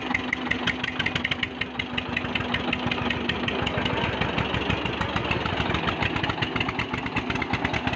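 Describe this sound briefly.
Tractor diesel engines running with a fast, even chugging as one tractor tows another that is stuck in mud on a chain.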